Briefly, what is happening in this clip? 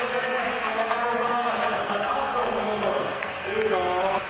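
Futsal match sound in a large sports hall: the ball thudding off players' feet and bouncing on the hard court, with shouting voices echoing.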